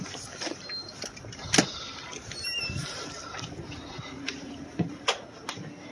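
People walking in through a door: scattered sharp clicks and knocks, the loudest about two seconds in, and a brief high squeak just after it.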